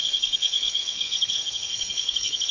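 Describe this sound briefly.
Crickets singing in chorus, many overlapping into one steady, high-pitched trill, with a fainter high hiss above it.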